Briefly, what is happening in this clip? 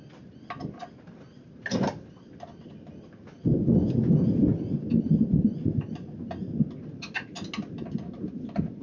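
Thunder.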